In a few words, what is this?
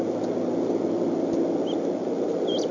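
outdoor ambience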